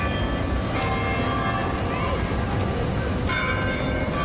Rotterdam City Hall, Westminster chimes and strikes 4pm (depsite being 2pm)
9 January 2008